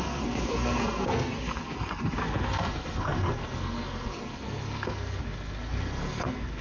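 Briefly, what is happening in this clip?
Tata Tiago hatchback's engine running under load as the car creeps up a rocky dirt slope, a steady low rumble, with several sharp knocks and clicks from the tyres and underbody on the stones.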